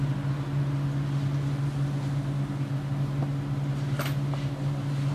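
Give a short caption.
Tram standing at rest with its onboard equipment humming steadily.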